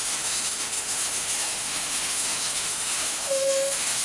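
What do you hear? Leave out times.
Heavy rain mixed with hail falling steadily, a dense even hiss.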